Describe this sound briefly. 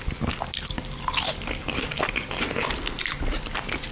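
Close-miked chewing and biting while eating chicken wings in sauce and French fries: many short sharp crunches and clicks.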